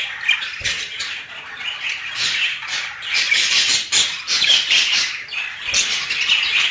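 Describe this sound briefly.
A flock of caged budgerigars chattering and chirping continuously, with frequent sharp squawks.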